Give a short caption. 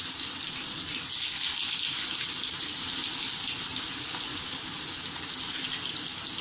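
Soybean cutlets sizzling as they are dropped one by one into hot oil in a kadai.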